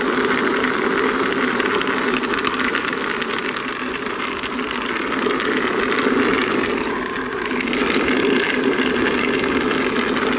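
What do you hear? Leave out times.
Rotating star-roller drum with small round firework stars tumbling inside as they are rolled, a steady hissing rattle.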